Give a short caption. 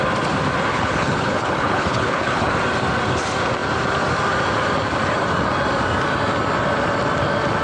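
Sur-Ron electric dirt bike riding at speed.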